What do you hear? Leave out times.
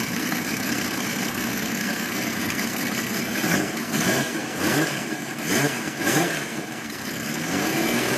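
Honda CBX's air-cooled inline-six engine being revved with the bike standing.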